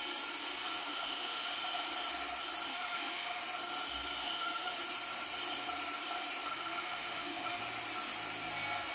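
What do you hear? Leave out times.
Experimental electroacoustic sound performance: a dense, steady drone of many held tones over a hiss.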